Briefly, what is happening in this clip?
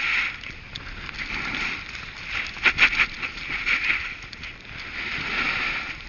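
Edges carving and sliding through wet, slushy snow.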